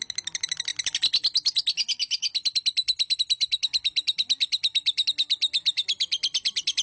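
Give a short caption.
Lovebird 'ngekek panjang'.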